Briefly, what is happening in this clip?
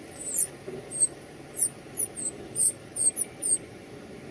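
Northern cardinal nestlings begging.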